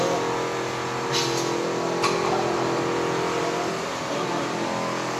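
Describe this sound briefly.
Industrial machinery running with a steady hum of several held tones.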